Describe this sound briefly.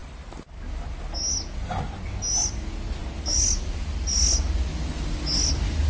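Songbird nestlings giving thin, high-pitched begging calls.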